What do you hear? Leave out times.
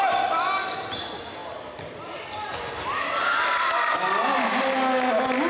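Live basketball game sound in a gym: a basketball bouncing on a hardwood court, with players and spectators talking and calling out in the hall.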